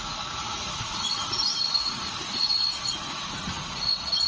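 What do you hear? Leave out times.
Ride-on miniature park railway train running on its narrow track.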